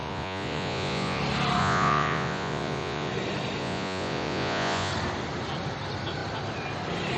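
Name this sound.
siren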